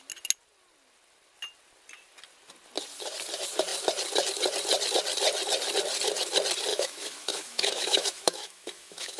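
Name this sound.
spoon in wok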